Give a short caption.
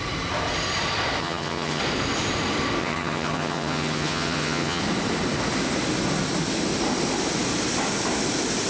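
New York City Subway R32 train, a 1960s Budd-built stainless-steel car set, coming into an underground station.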